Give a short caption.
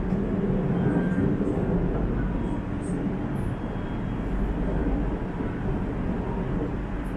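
Steady running noise inside a KTM Class 92 electric multiple unit in motion: a continuous low rumble of the wheels on the track that swells and eases slightly, with a faint steady tone and occasional small clicks.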